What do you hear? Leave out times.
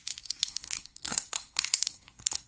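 Clear plastic shrink wrap being torn and peeled off a Pokéball tin and crumpled.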